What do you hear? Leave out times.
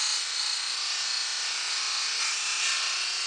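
Bench grinder with a cloth buffing wheel running steadily, with the hiss and rub of a long aluminium trailer window brow pressed against the spinning wheel as it is polished.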